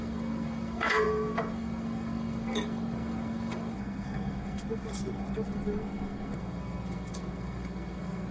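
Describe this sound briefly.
Steady low hum of machinery running.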